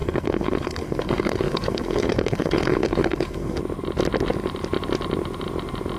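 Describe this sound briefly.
Cessna 182RG's six-cylinder Lycoming engine and propeller running at low power on the ground, heard from inside the cockpit. The engine noise rises and falls, with scattered crackling clicks and rattles.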